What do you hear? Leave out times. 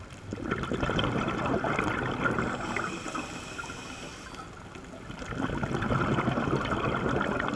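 Scuba diver's exhaled breath bubbling out of the regulator, heard underwater.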